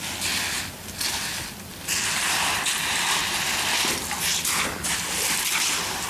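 Footsteps of two people crunching on wet creek-bed gravel at an uneven walking pace. The steps become denser and louder from about one and a half seconds in.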